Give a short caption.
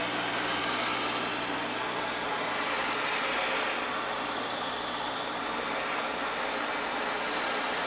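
Steady hum and hiss of running aquarium equipment, an electric air pump feeding the tank's air line.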